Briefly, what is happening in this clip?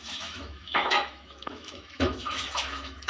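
Stainless steel bowl clanking and clattering, several sharp knocks with a short metallic ring.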